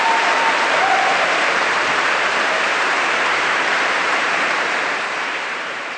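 A large seated audience applauding steadily, the applause fading out near the end.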